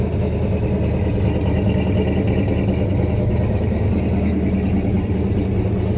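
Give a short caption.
1970 Pontiac GTO's 400 cubic-inch (6.6-litre) V8 idling steadily.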